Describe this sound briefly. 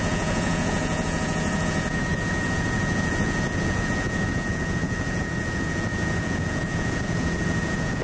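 Tour helicopter in flight, heard from inside the open-door cabin.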